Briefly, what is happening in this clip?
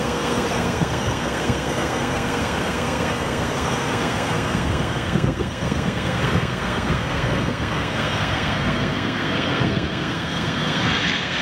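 Jet engines of a TAP Airbus A321 at takeoff thrust, a steady loud rush as the airliner rolls down the runway and lifts off.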